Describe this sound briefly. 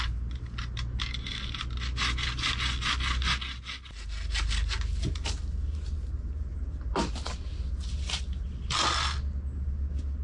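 Digging and scraping in dry earth and leaf litter with a long wooden pole. There is a run of quick ticks and crunches.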